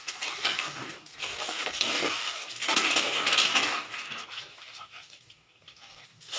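Water splashing and churning in a small concrete fish tank as tilapia thrash at the surface, loudest around the middle and dying down near the end.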